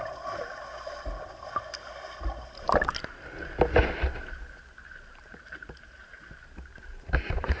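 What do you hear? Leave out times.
Swimming pool heard underwater.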